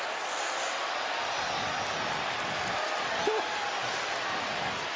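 Steady crowd noise from a basketball arena audience, an even hubbub.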